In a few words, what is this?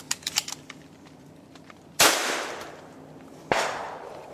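shotgun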